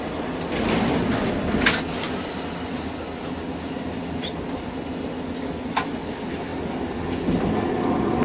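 Hankai Tramway streetcar running along its track, heard from inside the car: steady wheel-and-track running noise with a few sharp clicks.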